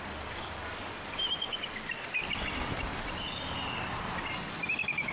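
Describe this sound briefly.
Bald eagles calling: several short bursts of quick, high, falling chattering notes.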